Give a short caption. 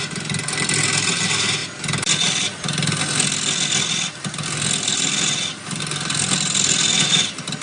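A turning gouge cutting into a large charred log spinning on a wood lathe.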